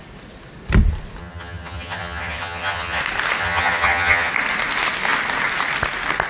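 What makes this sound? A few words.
applause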